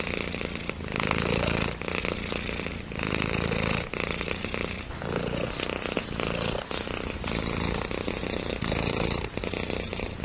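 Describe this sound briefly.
A cat purring steadily and close up.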